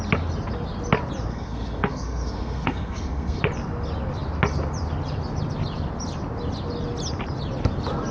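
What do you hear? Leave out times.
A basketball being dribbled.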